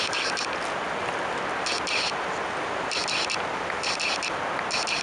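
Dry grass and leaf litter rustling and scraping in repeated short bursts as hands grab at a snake on the ground.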